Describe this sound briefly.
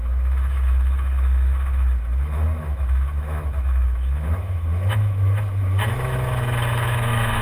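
Simca 1000 rally car's rear-mounted four-cylinder engine running with the car standing still.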